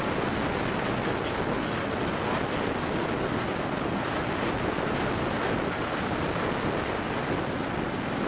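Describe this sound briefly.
Steady, loud rushing noise of storm wind and road noise heard from inside a chase vehicle during a severe thunderstorm. A faint high whine comes and goes over it.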